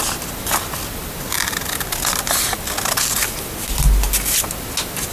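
Scissors cutting a sheet of colour paper: a series of short snips with paper rustling. There is a brief low thump about four seconds in.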